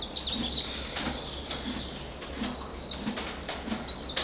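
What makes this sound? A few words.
bird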